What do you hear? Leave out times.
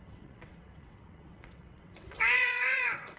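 A queen in heat being mated, giving her mating cry.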